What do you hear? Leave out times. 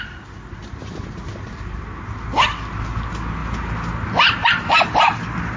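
A dog barking in short, sharp barks.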